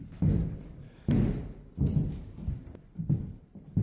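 Footsteps on a bare plywood floor in an empty, unfurnished room: about six heavy, regular thuds, roughly one every 0.7 seconds, each with a short echo.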